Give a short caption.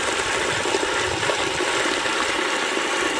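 Water jetting from a float valve into a cast iron cistern, a steady rushing hiss and splash as the tank fills.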